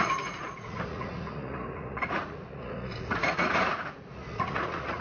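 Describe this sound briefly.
JCB 220 LC excavator's hydraulic breaker hammering on rock, a continuous pounding with the machine's engine running underneath. It swells louder a few times.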